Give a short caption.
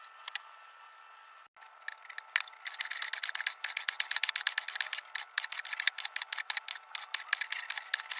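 Small wooden Japanese hand plane (kanna) cutting along the edge of a board in quick, repeated short strokes, a crisp scraping and rasping.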